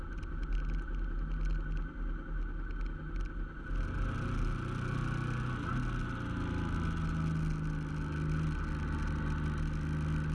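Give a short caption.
Honda NT700V Deauville's 680 cc V-twin running under way, with steady wind and road noise; the engine note shifts in pitch a couple of times.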